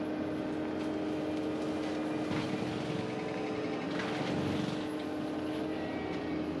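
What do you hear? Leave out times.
Prinoth M450s-1600 forestry mulcher on a compact track loader running hard, a steady high whine over the machine's drone. Several times it breaks into louder, rougher grinding as the head chews into brush.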